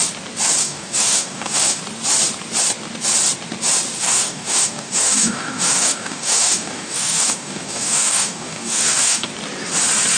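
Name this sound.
airbrush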